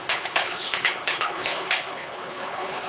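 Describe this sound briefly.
House sparrows pecking at a mirror.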